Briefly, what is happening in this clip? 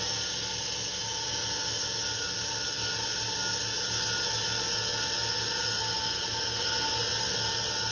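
Wet tile saw with a continuous-rim diamond blade running steadily with a high whine, cutting a wafer from a block of plastic-embedded dinosaur bone under a stream of cooling water.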